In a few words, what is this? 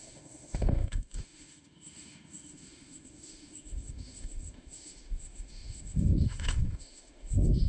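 cricket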